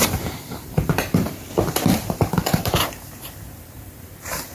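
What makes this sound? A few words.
cardboard box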